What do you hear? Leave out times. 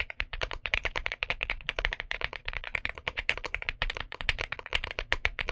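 Stock Leobog Hi75 mechanical keyboard with Nimbus linear switches and double-shot PBT MDA-profile keycaps, typed on rapidly and without pause.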